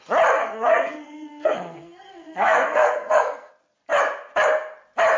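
Beagle barking repeatedly, about ten loud barks, some drawn out and falling in pitch.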